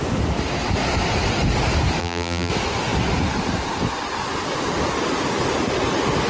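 Sea waves breaking and washing up a sandy beach in a steady surf wash, with wind buffeting the microphone in uneven low rumbles that ease off in the second half.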